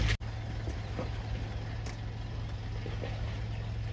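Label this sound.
car engine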